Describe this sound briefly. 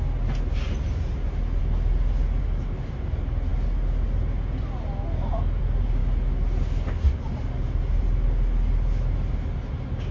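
Diesel train engine idling while the train stands at a platform, heard from inside the carriage.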